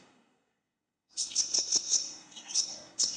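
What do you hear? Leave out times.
Brown-throated sunbird (kolibri kelapa) singing: rapid strings of sharp, high chirps and ticks in bouts, broken by short pauses.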